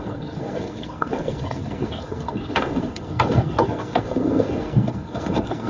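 Water lapping against a boat hull, with a few light clicks and knocks bunched around the middle.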